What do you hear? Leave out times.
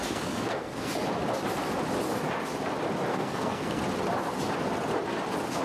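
Sawmill lumber stacking machinery running: boards and chain conveyors clattering steadily, with frequent sharp knocks of wood on wood and metal.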